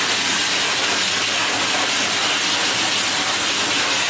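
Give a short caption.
Dog grooming blower dryer blowing a steady rush of air through its hose nozzle.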